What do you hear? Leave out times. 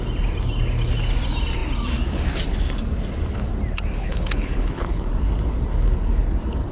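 A steady high-pitched insect chorus, over a constant low rumble, with short chirps now and then and a few sharp clicks.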